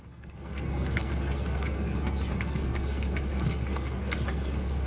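Boxer dog lapping water from a plastic bag used as a bowl: a quick, irregular run of wet laps, several a second.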